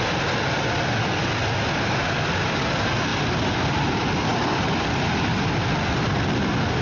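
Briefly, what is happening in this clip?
F-35A fighter's afterburning turbofan on a full-power takeoff.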